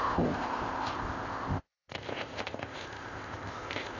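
Wind and road noise on a handheld camera's microphone while riding a bicycle along a street: a steady rushing hiss with a low rumble. It cuts out completely for a moment about two seconds in, then comes back a little quieter.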